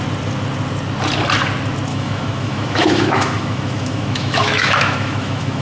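Beer splashing and trickling into an open fermentation vat in several short bursts, about one every second and a half, over a steady low hum.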